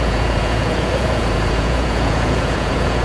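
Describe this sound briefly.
Vehicle engine idling steadily, a constant low hum under an even rumble.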